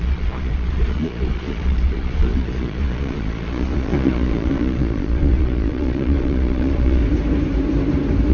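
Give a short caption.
ÖBB class 4020 electric multiple unit running along the line, heard from inside the passenger compartment: a steady rumble of wheels on rail.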